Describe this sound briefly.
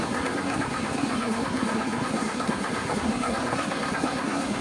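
Small motorised coconut grater running steadily as a coconut half is pressed against its spinning blade: a fast, even rattling motor noise.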